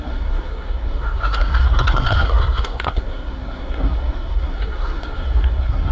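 Hooked smallmouth bass thrashing and splashing at the surface beside a kayak, the splashes sharpest and loudest one and a half to two and a half seconds in, over a steady low rumble.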